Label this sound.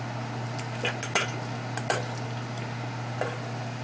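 cutlery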